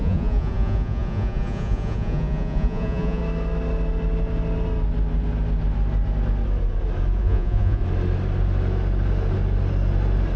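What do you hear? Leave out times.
Front-loader tractor's engine running steadily while the tractor drives with a round hay bale on its bale grab, with a whine that rises and falls in pitch as it moves.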